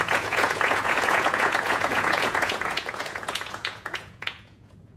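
A small group of people applauding, the clapping dying away after about four seconds with a couple of last stray claps.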